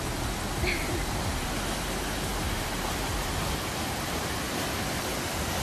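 Steady rush of a large, tiered waterfall pouring over rocks, heard up close.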